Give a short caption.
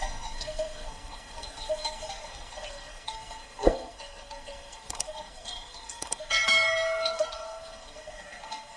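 A flock of sheep bleating.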